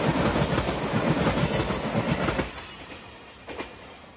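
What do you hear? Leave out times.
JR Shikoku 8000 series electric limited express train passing close by at speed, its wheels rumbling on the rails.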